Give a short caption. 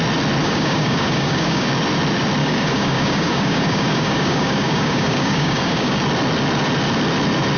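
A steady, loud low mechanical rumble.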